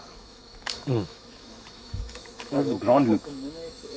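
A steady, high-pitched chorus of rainforest insects, with a few light clicks and a man's brief voice about three seconds in.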